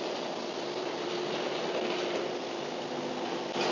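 Kubota mini excavator's diesel engine running steadily under load with a constant hum, its tracks rolling as the dozer blade pushes a pile of sand.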